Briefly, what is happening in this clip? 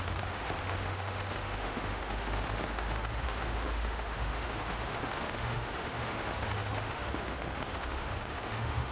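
Steady rain falling on wet stone paving and garden trees, an even dense patter throughout.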